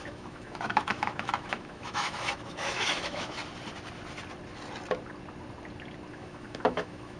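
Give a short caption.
Cardboard box and its packed contents being handled as a scrubber unit and its coiled power cord are lifted out. Scattered clicks and knocks.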